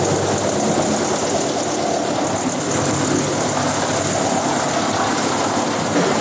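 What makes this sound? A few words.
wood chipper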